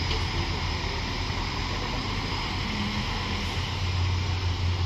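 Alstom Coradia LINT 54 diesel multiple unit running, a steady low engine drone that grows louder in the second half.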